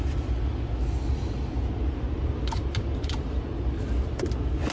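A few short, sharp clicks and knocks of hard plastic and metal as a hand works the car battery and its cable loose in the trunk battery tray, the loudest one near the end, over a steady low rumble.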